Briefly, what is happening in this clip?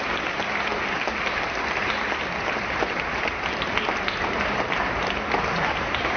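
A large audience applauding, the clapping dense and steady throughout.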